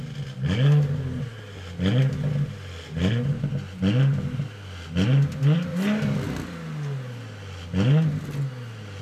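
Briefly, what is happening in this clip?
Porsche Panamera 4's 2.9-litre twin-turbo V6 heard through its exhaust, whose stock mufflers have had their internals reworked for a fuller sound. The engine is blipped about a dozen times in quick succession, each rev rising and falling.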